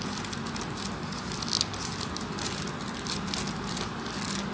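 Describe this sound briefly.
Folded paper units of a 3D origami model rustling and ticking as they are handled and slotted into place, in many small, irregular clicks over a steady low hiss.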